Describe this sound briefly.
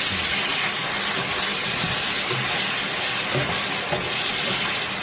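Onions and marinade sizzling and simmering in a frying pan as they are stirred with a spatula, a steady hiss.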